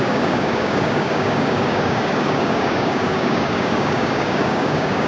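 Steady, even rushing noise with no gusts, breaks or distinct events.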